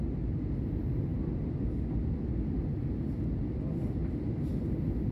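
Steady low rumble of a jet airliner's engines and rushing air, heard inside the cabin during the descent on final approach.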